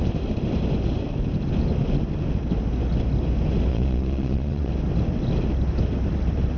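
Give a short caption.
Wind buffeting the microphone of a moving vehicle, over a steady low rumble that rises and falls slightly.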